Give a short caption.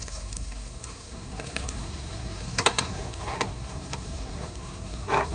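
Skewered chunks of marinated beef tongue sizzling over hot charcoal, a steady hiss broken by scattered sharp clicks and pops.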